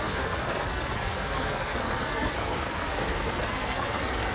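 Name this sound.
stream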